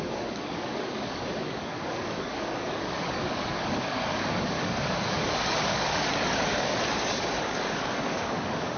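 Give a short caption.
A MAN refrigerated rigid truck driving past, its engine and tyre noise swelling as it passes and easing as it pulls away.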